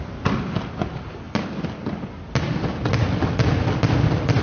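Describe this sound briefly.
Daytime aerial fireworks display: shells bursting in rapid volleys of sharp bangs, with a low rumble between them.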